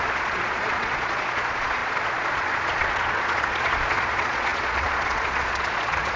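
A large crowd applauding steadily after a speech ends.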